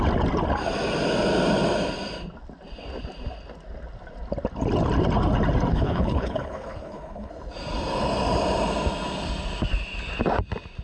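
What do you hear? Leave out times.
Scuba diver breathing through an open-circuit regulator underwater: several slow breaths, each a hissing inhale through the regulator and a gush of exhaled bubbles.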